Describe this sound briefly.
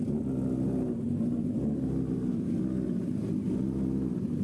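Sport-bike inline-four engines idling while they warm up, a steady high idle.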